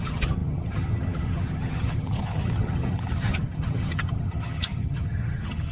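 Aluminium foil wrapper crinkling in short, scattered rustles as a wrapped sandwich is handled, over a steady low hum in a pickup truck's cab.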